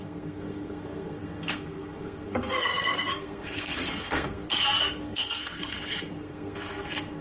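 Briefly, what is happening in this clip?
Metal offset spatula scraping across the mousse and against the rim of a metal springform pan as the top layer is smoothed level.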